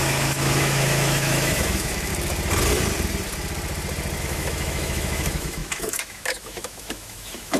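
Small motor scooter engine running, with a steady hum at first and then a fast, even firing pulse. About six seconds in the engine sound drops away, leaving a few short clicks.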